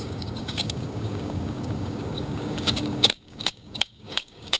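Sharp knocks of a wooden baton striking the spine of a carbon-steel bushcraft knife, driving it down through a small upright stick to split it (batoning). Five knocks come at about three a second, starting a little past halfway, after a steady low background noise.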